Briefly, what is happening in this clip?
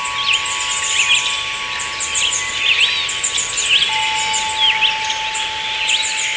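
Many small songbirds chirping and trilling in a continuous chorus.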